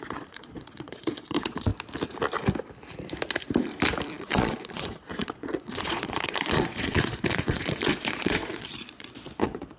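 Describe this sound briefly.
Plastic shrink-wrap being torn and peeled off a cardboard trading-card box, crinkling and crackling.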